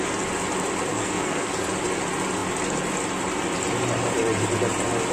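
Maggi noodles boiling hard in a steel pot of water: a steady bubbling hiss.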